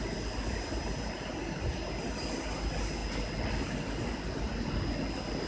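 Industrial 64-tray hot air rotary rack oven running: a steady mechanical rumble of its fan and turning rack, with a thin steady high whine over it.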